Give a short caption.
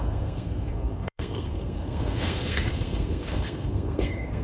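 Woodland ambience with a steady high insect drone.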